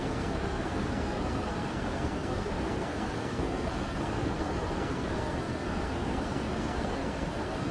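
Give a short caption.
Mountain stream rushing over boulders through shallow rapids: a steady, even rush of white water.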